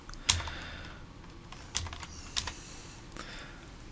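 Typing on a computer keyboard: a few separate, unhurried keystrokes.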